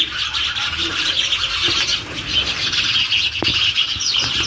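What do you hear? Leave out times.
Many small birds chirping and chattering at once in a dense, continuous chorus.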